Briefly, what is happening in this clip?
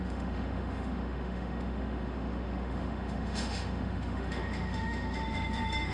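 White Pass & Yukon shovel-nose diesel locomotives approaching slowly and drawing past close by, their engine hum growing steadily louder.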